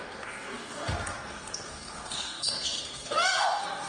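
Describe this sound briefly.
Sports-hall ambience at a table tennis tournament: table tennis balls clicking on tables and bats from the other matches, under a murmur of voices in the large hall.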